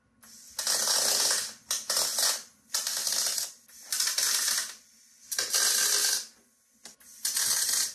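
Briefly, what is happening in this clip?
MIG spool gun tack-welding 16-gauge aluminium sheet.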